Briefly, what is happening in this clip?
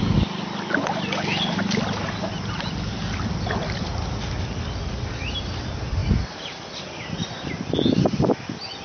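Outdoor pond-side ambience.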